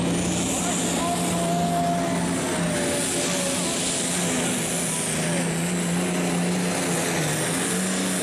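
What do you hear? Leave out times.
Turbocharged diesel engines of pulling tractors running hard under load as they drag a weight-transfer sled.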